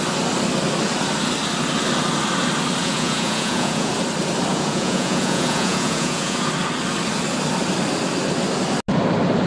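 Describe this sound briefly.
Loud, steady rushing noise from industrial fin-fan cooler cleaning work.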